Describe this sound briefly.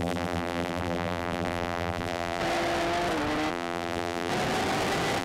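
Onboard sound of a Yamaha sport motorcycle engine at racing speed, with heavy wind rush on the microphone.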